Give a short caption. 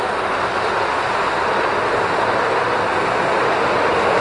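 Model trains running past on the layout track.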